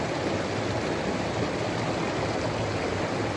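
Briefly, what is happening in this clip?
A small woodland brook, running after a day and a half of rain, rushing and splashing over rocks in small cascades.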